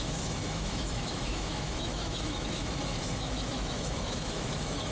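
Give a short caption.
Steady loud roar of a glassworks' gas-fired furnaces and burners running.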